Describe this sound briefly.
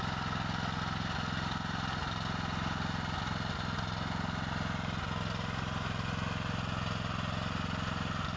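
Grillo G110 two-wheel walk-behind tractor's engine running steadily under load as the tractor pushes a buck rake through cut hay.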